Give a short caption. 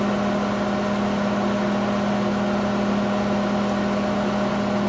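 A 1200-watt microwave oven running at full power: a steady hum with a strong low drone, unchanging throughout.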